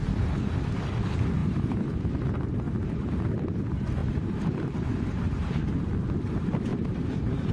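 Steady wind buffeting the microphone on a boat at sea, a dense low rumble, with sea water washing around the hull.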